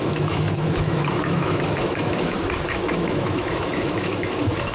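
A metal fork beating thick semolina-and-egg batter in a plastic bowl: rapid, irregular clicks and taps of the fork against the bowl. A low hum lies under it for the first second and a half.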